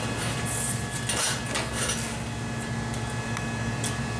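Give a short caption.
A clear vinyl patio-enclosure curtain being handled: pulled along its horizontal roller track and fastened down at the floor. It gives scattered rustles and scrapes.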